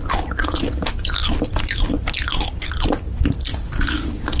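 Close-miked biting and chewing of grilled dried filefish fillet (jwipo): many irregular crisp crunches and sharp mouth clicks.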